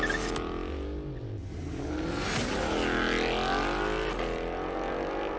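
2019 Ford Mustang GT's 5.0-litre V8 with an AWE Touring cat-back exhaust, accelerating hard. The revs climb, dip briefly about one and a half seconds in, then climb again.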